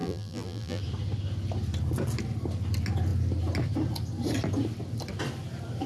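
Eating sounds of stir-fried noodles being slurped and chewed: scattered short clicks and smacks from the mouth and a fork against the plate, the loudest a little before four and a half seconds in, over a low steady hum.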